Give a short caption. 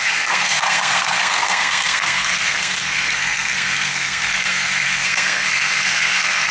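Battery-powered Plarail E5 series Shinkansen Hayabusa toy train running on plastic track.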